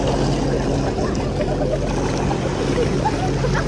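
Motorboat engine running at a steady pitch, under a wash of water and wind noise.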